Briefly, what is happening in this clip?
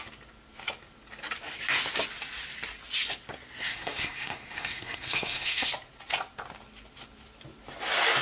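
Handling of a glossy paper CD booklet and a plastic jewel case.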